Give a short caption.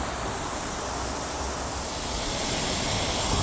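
Lincoln Center's Revson Fountain.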